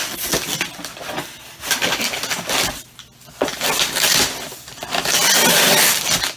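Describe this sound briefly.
Cardboard shipping box being pulled open by hand: irregular rustling, scraping and tearing of cardboard.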